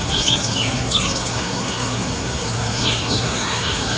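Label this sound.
boat engine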